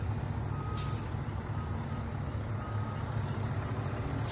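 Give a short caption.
2020 Spartan Gladiator/SVI heavy rescue fire truck backing up.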